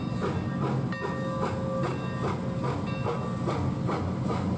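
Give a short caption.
Santa Fe 3751, a Baldwin 4-8-4 steam locomotive, approaching and drifting in past the platform.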